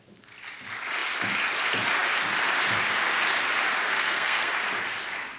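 Audience applauding, starting about half a second in, building to a steady level and dying away near the end.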